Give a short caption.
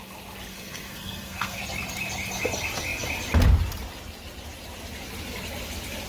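Backyard ambience with a steady hiss like running water.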